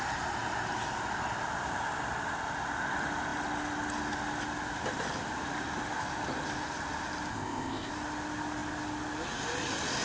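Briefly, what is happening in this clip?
Motor and propeller of a radio-controlled Pilatus model floatplane running as it taxis on the water.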